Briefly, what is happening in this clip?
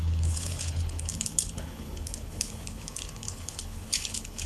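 Pencil tracing firmly over lines on tracing paper laid on carbon paper: irregular short scratchy strokes, with a few low bumps.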